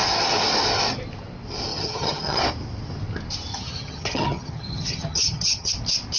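Gas torch hissing in two short spells as it is played over a horse's hoof sole to dry it, then a single knock, then a wire brush scrubbing the hoof in quick, even strokes, about five a second.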